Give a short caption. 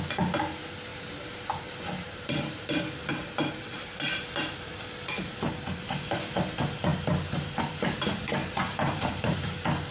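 Black plastic spatula stirring and scraping scrambling eggs in a non-stick pot, in irregular strokes over a light sizzle of frying.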